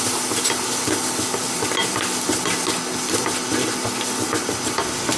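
Chopped onions and spice powders frying in oil in a stainless steel wok, sizzling steadily, with irregular clicks and scrapes as a wooden spatula stirs against the pan. The masala is being fried until it gives off its fragrance.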